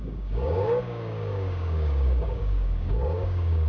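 A 2018 Subaru WRX's turbocharged 2.0-litre flat-four, on its stock exhaust, is revved twice in neutral to about 2,500 rpm. Each time the pitch rises, then falls back to a steady idle.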